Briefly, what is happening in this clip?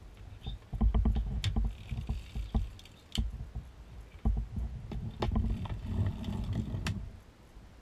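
Hand-cranked NZAK circular sock knitting machine with a compound cylinder, its cam shell turning in short spells with pauses between. Each spell is a low rumble with the metal needles clicking and rattling through the cams.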